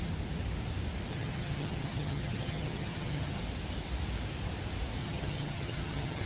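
Outdoor ambience: a steady low rumble with a few faint, short, high-pitched chirps scattered through it.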